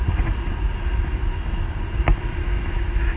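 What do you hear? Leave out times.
Wind rushing over the camera's microphone on a tandem paraglider in flight: a steady low rumble.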